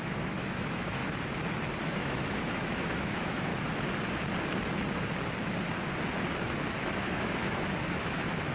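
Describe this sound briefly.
Steady wind rush on the microphone mixed with the even drone of a motorcycle engine at cruising speed.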